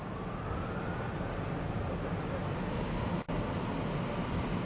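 Water spray from an automatic drive-through car wash drumming on the windshield and windows, heard from inside the car as a loud, steady rush, with a faint rising whine in the first two seconds. The sound breaks off for an instant about three and a half seconds in.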